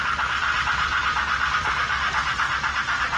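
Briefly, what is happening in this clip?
N scale model train running: the steady whirr and rumble of the locomotive's motor and the freight cars' wheels rolling on the track, easing slightly as the train rounds the curve away.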